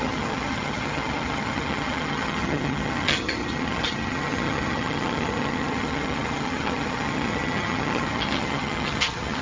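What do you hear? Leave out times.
Dump truck's diesel engine running steadily while the hydraulic hoist raises the bed and a load of sand slides out the back.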